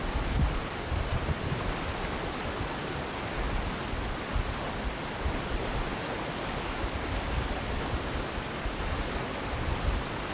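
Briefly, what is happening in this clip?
Steady rush of water over river rapids.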